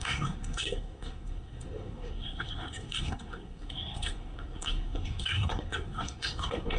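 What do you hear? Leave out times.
A person chewing and biting grilled chicken close to the microphone: many short, wet mouth clicks and smacks at an uneven pace.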